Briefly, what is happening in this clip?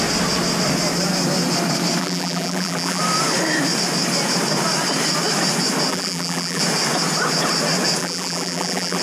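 A chorus of cicadas buzzing in steady, even pulses, over a low steady hum and faint scattered voices of people on the beach.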